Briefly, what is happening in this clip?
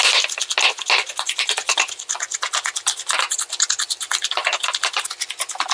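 Stiff-bristled brush scrubbing the plastic housing of a power tool in soapy water: quick, repeated scratchy strokes.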